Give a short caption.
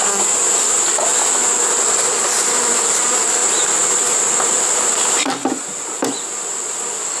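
Honey bees buzzing as a colony crowds the entrance of a wooden hive box and walks in, over a steady high-pitched whine.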